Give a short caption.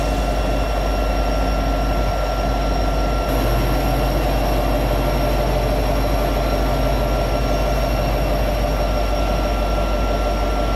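EMD SD70ACe diesel-electric locomotive's 16-cylinder two-stroke 710 diesel engine running steadily at high idle, a constant drone with steady whining tones above it.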